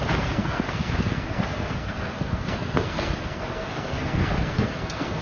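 Wind buffeting the microphone over the steady rush and splash of water along the hull of a Leopard 42 sailing catamaran under way.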